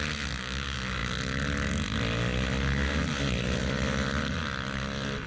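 Several dirt bike engines revving hard as the bikes launch off the start line and accelerate away across the ice. Their pitch climbs and drops back again and again through the gears, then fades near the end as they pull away.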